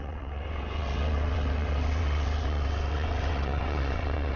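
Vittorazi Moster 185 single-cylinder two-stroke paramotor engine droning overhead in flight, growing louder and slightly higher about a second in.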